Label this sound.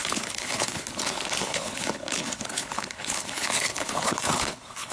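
wrapping paper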